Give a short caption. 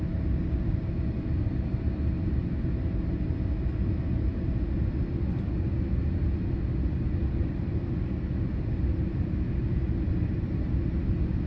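Steady low rumble of a Boeing 787-8 airliner in flight on approach, engine and airflow noise as heard inside the passenger cabin.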